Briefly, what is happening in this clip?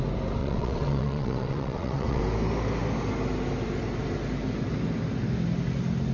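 Road traffic at a bend: the diesel engines of large intercity buses running as they take the corner, along with a passing motorcycle and car.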